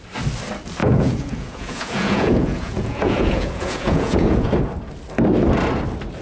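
Wooden top of a doghouse being handled and fitted back on: a run of scraping, knocking and thuds.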